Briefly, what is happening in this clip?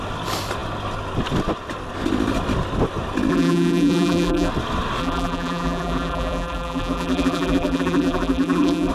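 2021 Husqvarna TE250i two-stroke dirt bike engine, its pitch rising and falling again and again as the throttle is opened and closed, with scattered clattering knocks.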